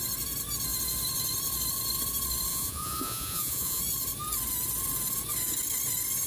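Dremel rotary tool with a 120-grit sanding disc grinding cured epoxy filler flush on a glazed ceramic platter: a steady high-pitched whine whose pitch wavers slightly as the disc is pressed on, rising briefly about two and a half seconds in, over a gritty sanding hiss.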